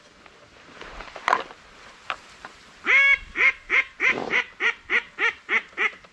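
Duck call blown close by in a hen mallard's quacking series: one longer quack, then about nine shorter ones, roughly three a second.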